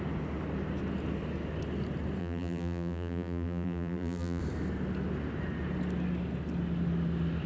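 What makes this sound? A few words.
engine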